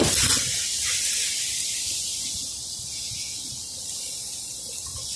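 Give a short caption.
Handling noise from a handheld camera being moved.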